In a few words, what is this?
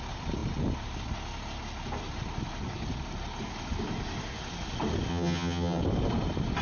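truck engine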